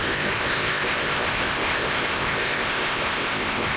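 A steady hiss with a thin, high-pitched whine above it, from a freshly repaired Videocon 15-inch CRT television running on its AV input.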